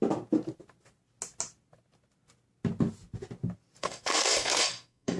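Plastic clicks and clatter of a Nerf Rival Kronos foam-ball blaster being handled and primed, with a louder burst of mechanism noise about four and a half seconds in that ends in a sharp crack.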